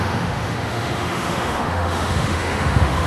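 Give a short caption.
Road traffic passing close on a town street.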